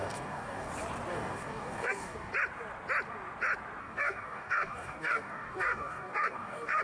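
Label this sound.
dog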